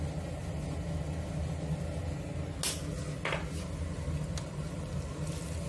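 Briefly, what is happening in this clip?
Pasta in a pan on low heat sizzling faintly while metal tongs toss it.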